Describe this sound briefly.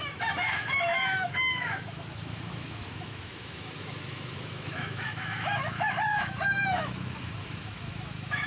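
Roosters crowing repeatedly.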